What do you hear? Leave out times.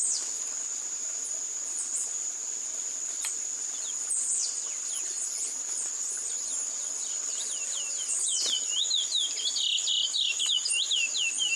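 Curió (chestnut-bellied seed finch) singing in three bouts of rapid, quickly repeated notes.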